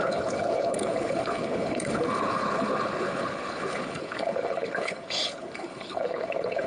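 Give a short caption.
Scuba diver breathing underwater through a regulator.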